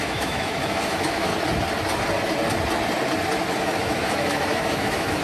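Paper-straw core-winding machine running on the factory floor: a steady mechanical hum with light, irregular clicking.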